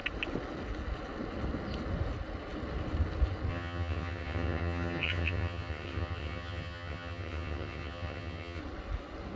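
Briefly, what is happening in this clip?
Riding a bicycle on asphalt: steady tyre and frame rumble with wind buffeting the microphone.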